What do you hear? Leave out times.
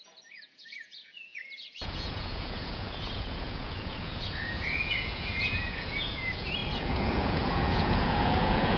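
Birds singing with short chirps and trills.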